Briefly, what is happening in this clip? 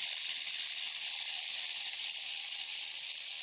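Power ratchet running on the screw that holds a diesel injector's clamp down.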